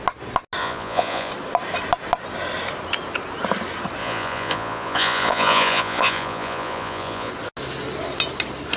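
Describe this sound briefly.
A large knife chopping snails in their shells on a wooden chopping board.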